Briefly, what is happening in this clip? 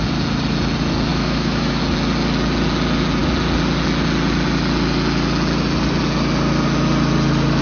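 Wood-Mizer LT15 Wide portable band sawmill running steadily under load as its band blade saws through a pine cant.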